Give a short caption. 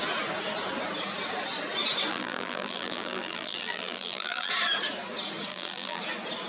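Birds calling and chirping over a busy outdoor background.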